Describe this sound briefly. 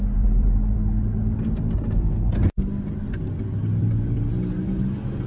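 Car interior noise while driving.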